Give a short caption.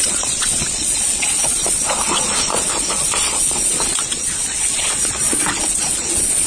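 Eating sounds: a man chewing and tearing meat off a cooked pig trotter, with scattered wet smacks and clicks of the mouth. Behind them a steady high-pitched hiss runs throughout and is the loudest sound.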